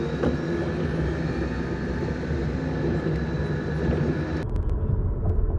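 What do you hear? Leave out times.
Steady road and engine noise of a car driving on a freeway, heard from inside the cabin through a dashcam's microphone.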